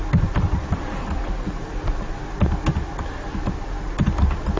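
Computer keyboard being typed on: scattered, irregular keystrokes, some in quick pairs, with short pauses between them.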